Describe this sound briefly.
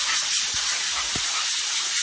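Compressed air hissing from an air-hose nozzle held to a wire-spoke wheel: a short blast, a brief break.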